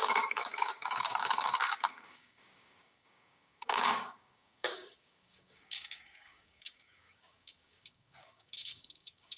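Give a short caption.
Marbles rolling down HABA wooden wavy-groove marble-run slopes, clicking and clattering against the wood and each other.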